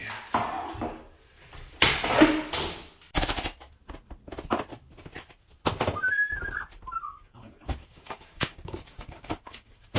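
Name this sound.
hammer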